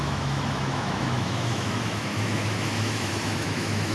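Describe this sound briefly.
Steady low engine-like hum over a constant wash of outdoor background noise.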